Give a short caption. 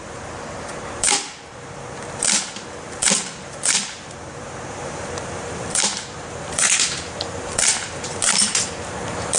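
BB guns firing repeatedly: about a dozen sharp pops at uneven intervals, some in quick pairs, with no steady rhythm.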